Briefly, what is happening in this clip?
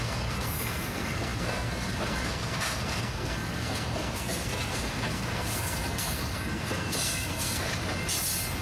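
Intermodal freight cars of a BNSF stack train rolling past at close range: a steady low rumble of steel wheels on rail with clickety-clack. Faint steady high squeal tones from the wheels run underneath.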